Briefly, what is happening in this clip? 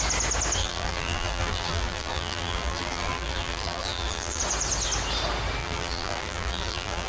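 Steady heavy rain with wild birds singing over it.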